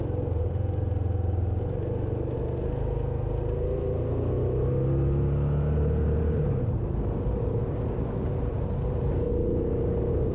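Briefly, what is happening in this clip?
Kawasaki KLR dual-sport motorcycle's single-cylinder engine running at road speed, its pitch slowly rising and falling as the revs change along the road, under steady wind and road noise.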